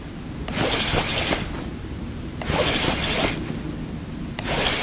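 Spinning reel being cranked in short spells of about a second, three times with pauses of about a second between them: the stepped retrieve of a jig.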